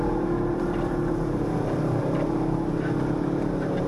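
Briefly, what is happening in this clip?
On-board sound of a side-by-side UTV's 1000 cc parallel-twin engine running at a steady trail pace, its pitch easing up and down a little as the throttle changes.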